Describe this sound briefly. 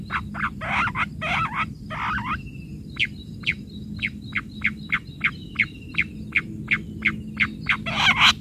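Jungle bush quail calling.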